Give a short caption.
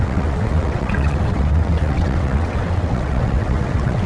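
Steady rush of water from a small river waterfall, an even noise strongest in the low range, with faint scattered high ticks of small splashes.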